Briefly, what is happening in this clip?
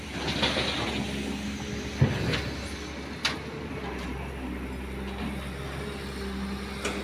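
Diesel engines of an excavator and dump trucks running steadily.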